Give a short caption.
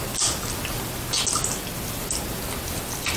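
Close-miked mouth sounds: scattered wet smacks and sucking as fingers sticky with wing sauce are licked clean.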